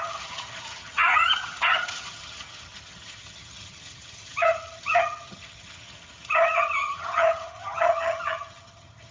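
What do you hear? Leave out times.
Hunting dogs barking on a run in the brush: about a dozen short, high barks, often in pairs.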